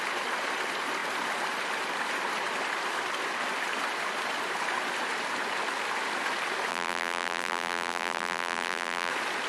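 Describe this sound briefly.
The Purgatoire River running: a steady, even rush of flowing water with no breaks.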